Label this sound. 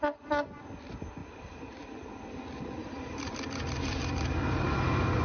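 freight train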